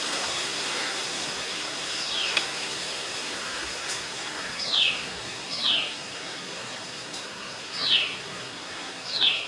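Barbet nestling at its tree-hole nest giving short, high calls that each slide downward, seven in all, one to two and a half seconds apart, over a faint steady outdoor hiss.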